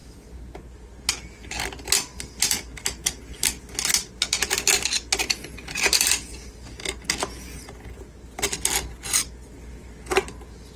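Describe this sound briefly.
Irregular light metallic clicks and clinks of a cam chain and its sprocket being handled and slipped onto the camshaft of a Honda XR200 engine, coming in scattered clusters.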